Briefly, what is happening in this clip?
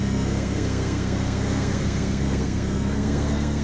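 Kawasaki KVF 750 Brute Force ATV's V-twin engine running close up while the quad rides through muddy ruts on a dirt track. The engine note rises and falls with the throttle.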